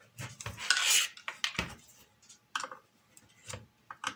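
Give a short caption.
Small metal hand tool clicking and scraping on the screws and acrylic mount of a model turntable as the screws are tightened, in short irregular ticks.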